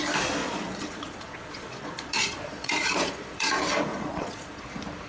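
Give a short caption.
A metal spatula stirring chicken, onion, tomato and curd in a metal pot on a gas stove, scraping and clinking against the pot's sides and bottom at irregular intervals, over a faint sizzle of the masala frying.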